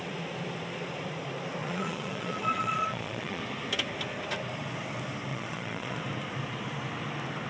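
John Deere 9430 tractor's diesel engine running steadily under load while pulling a disk tillage implement through the field, heard from inside the cab. A couple of light clicks, near the start and about three and a half seconds in.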